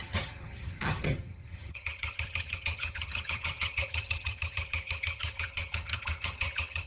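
An egg knocked twice on the rim of a ceramic bowl to crack it, then beaten with a small wire whisk that clicks rapidly against the bowl, about six strokes a second, stopping briefly near the end.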